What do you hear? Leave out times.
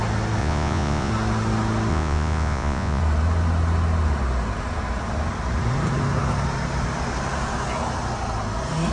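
Inside the cab of a Duramax diesel pickup cruising on the freeway.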